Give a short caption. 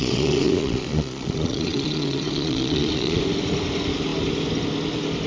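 A motor or engine running steadily, a low hum made of several held tones.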